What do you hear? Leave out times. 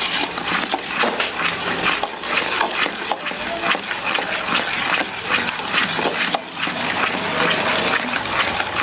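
A wooden spoon beating thick cake batter of butter, sugar and flour in an aluminium bowl: a steady run of scraping, slapping and knocking against the metal.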